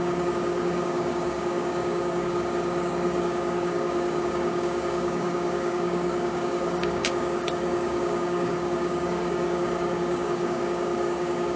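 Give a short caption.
Steady room hum made of several fixed tones.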